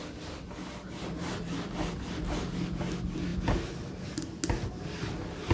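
Cloth rubbing across a whiteboard in quick repeated wiping strokes, erasing marker writing, with a few sharper taps against the board in the second half.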